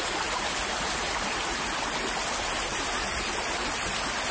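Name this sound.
stream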